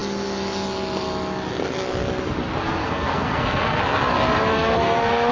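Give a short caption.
Honda RC166 249cc six-cylinder four-stroke Grand Prix racing engine running at very high revs. Its pitch climbs through the gears and drops sharply at each gear change, again and again, as the bike laps the circuit.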